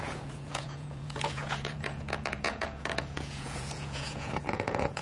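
Pages of a picture book being turned and handled, paper rustling and scraping in short bursts. A louder, quick flurry of rustling comes about five seconds in.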